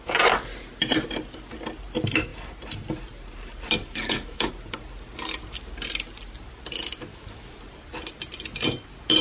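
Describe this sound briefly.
Small metal parts of an electric iron clinking and tapping as it is reassembled: nuts, washers and terminal pieces handled and fitted onto its steel studs.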